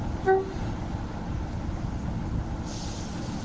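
Class 45 'Peak' diesel locomotive's Sulzer twin-bank engine running with a steady rumble. A short high-pitched tone sounds once, about half a second in, and a steady hiss of air starts about two and a half seconds in.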